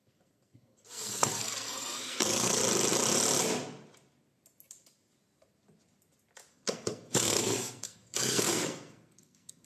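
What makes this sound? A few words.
drill-driver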